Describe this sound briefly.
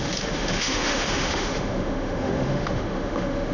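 Steady hum of a car waiting with its engine running, heard from inside the cabin.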